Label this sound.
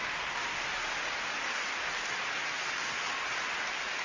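audience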